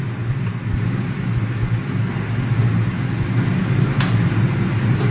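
Steady hum and hiss of a fan running, with two light clicks about three and a half and four and a half seconds in.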